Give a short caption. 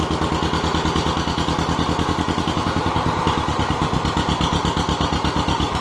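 John Deere MC crawler's two-cylinder engine running steadily on its first run after being freed from a seizure, its valve cover off.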